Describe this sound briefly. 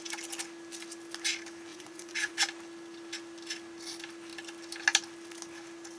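Light clicks and taps of wooden dowels and a wooden block being handled on a workbench.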